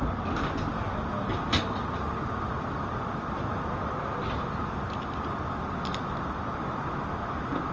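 Steady hum of an idling emergency vehicle's engine, with a few short clicks and knocks on top, the sharpest about one and a half seconds in.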